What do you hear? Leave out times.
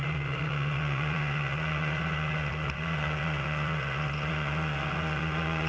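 A Hyosung motorcycle's engine, heard from on board, pulling hard at high revs and holding a near-steady pitch.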